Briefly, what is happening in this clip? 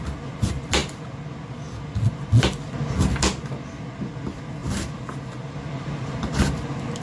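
Sharp clicks and knocks of kitchen utensils and cookware, one after another, over a low steady hum.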